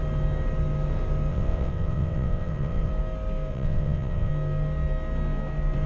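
Steady background hum of an indoor ice rink, a low drone with a few thin, steady higher tones over it.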